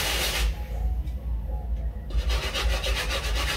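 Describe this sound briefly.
Soft-bristle shoe brush scrubbing a wet, soapy Yeezy Boost 350 'Zebra' sneaker: a steady scratchy rubbing of bristles on the shoe.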